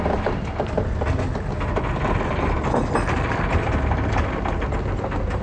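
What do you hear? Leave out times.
A John Deere 310C backhoe's diesel engine running with a steady low rumble.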